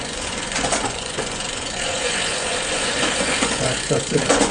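Bicycle rear freehub ratcheting as the wheel spins with its cranks turned by hand: a rapid, steady run of pawl clicks, with a few sharper clicks from the 1x11 drivetrain.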